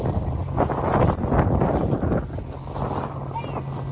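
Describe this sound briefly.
Motorboat engine running steadily underway, a low hum under wind buffeting the microphone and water rushing past the hull. A voice calls out briefly a few times.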